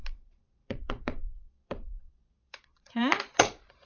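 Ink pad dabbed repeatedly onto a clear stamp in a stamp-positioning tool: a series of short, light knocks, three in quick succession about a second in, then two more spaced out.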